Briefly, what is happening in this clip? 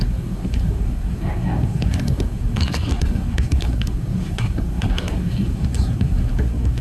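Typing on a computer keyboard: irregular key clicks in short bursts with pauses between.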